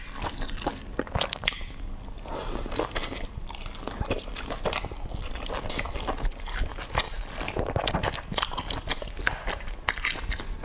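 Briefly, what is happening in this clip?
Close-miked chewing and biting of soft boiled dumplings: a continuous stream of wet mouth smacks and clicks as mouthful after mouthful is eaten.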